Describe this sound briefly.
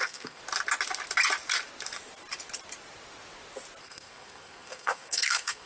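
Cardboard box and brown packing tape being handled: tape peeled off, with cardboard rustling, scraping and knocking. The clicks and scrapes come irregularly, with a few louder knocks and short pauses.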